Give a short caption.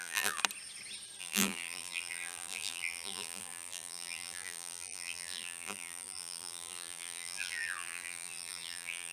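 Forest ambience: many wild birds chirping and calling over a steady high insect drone.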